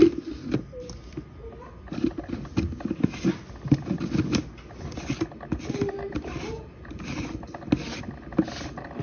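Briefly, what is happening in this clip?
Mr. Coffee 3-in-1 coffee maker brewing on its cold brew setting: coffee spurts and trickles into the blender pitcher in irregular pulses.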